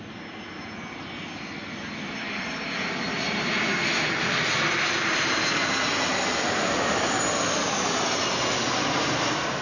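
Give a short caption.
Jet airliner flying low on approach.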